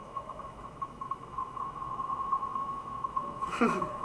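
A faint, steady high-pitched tone over a low hum, with a brief voice sound near the end.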